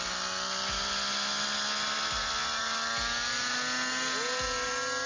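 Scale RC CH-47 Chinook helicopter spooling up, a steady motor-and-rotor whine that rises slowly in pitch.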